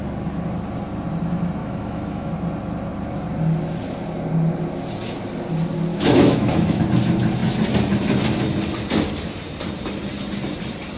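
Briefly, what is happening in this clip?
A 1999 Thyssen lift car travelling, with a steady hum and low rumble.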